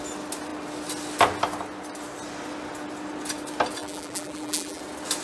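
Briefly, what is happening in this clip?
Heavy-duty face lathe turning a large steel rotor shaft, with a steady machine hum and hiss as the tool cuts.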